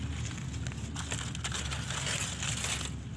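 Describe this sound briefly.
Charred aluminium foil crinkling and crackling as it is pulled open and folded back by hand, in uneven spurts with sharp crackles.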